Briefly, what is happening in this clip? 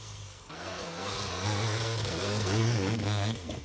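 Dirt bike engines revving up and down over and over, the pitch climbing and dropping with the throttle and gear changes.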